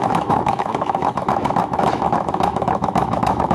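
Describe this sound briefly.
A kinetic machine's roller chain and large rusty toothed wheel turning, a steady rapid metallic clatter of chain links and teeth.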